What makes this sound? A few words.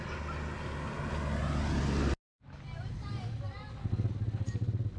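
vehicle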